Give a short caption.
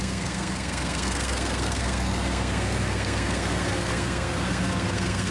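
CC 201 diesel-electric locomotive running as its train moves off.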